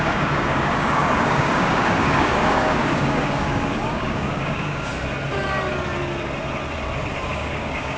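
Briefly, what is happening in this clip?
Fire department emergency vehicle sirens over a diesel engine's rumble.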